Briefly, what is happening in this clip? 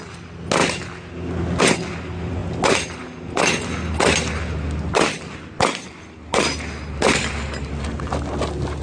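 Gunfire from a 9mm pistol-caliber carbine: about two dozen sharp shots, many in quick pairs.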